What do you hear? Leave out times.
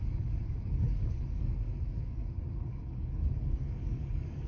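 Steady low rumble of a car driving on a wet road, heard from inside the cabin.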